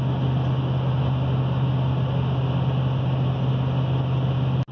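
Pickup truck cruising at highway speed, heard from inside the cab: a steady engine drone over tyre and road noise. It breaks off for an instant near the end.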